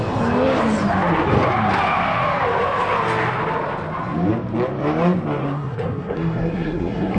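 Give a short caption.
Drift cars sliding on track: engines revving up and down on and off the throttle while the tyres screech.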